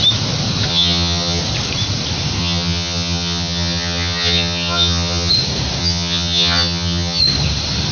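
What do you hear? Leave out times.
Steady, high-pitched insect chorus that holds unbroken.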